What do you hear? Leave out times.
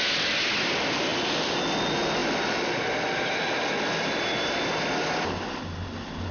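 A motor yacht running at high speed.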